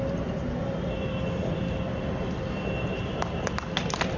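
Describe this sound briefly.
Steady background rumble of a hall with a faint steady hum.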